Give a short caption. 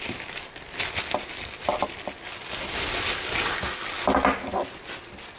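Clear plastic bag crinkling as a desk lamp is unwrapped and pulled out of it, with a few sharp clicks and knocks.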